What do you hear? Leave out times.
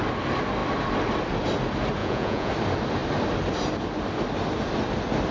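Freight train cars rolling steadily across a steel trestle: a continuous rumble and rattle of wheels on rail.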